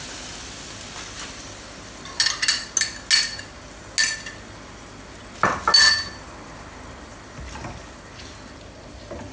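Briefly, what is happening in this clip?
Metal utensils clinking against a pan and dishes.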